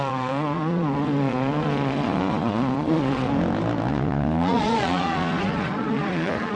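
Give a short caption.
Several motocross bikes racing, their engines revving up and down in pitch as the riders accelerate and shift, with more than one engine heard at once.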